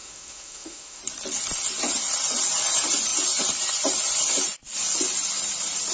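Ginger-garlic paste and sliced onions frying in oil in a nonstick pan. A loud hissing sizzle starts about a second in, with a wooden spatula stirring and scraping through it in short repeated strokes. The sound cuts out for an instant about four and a half seconds in.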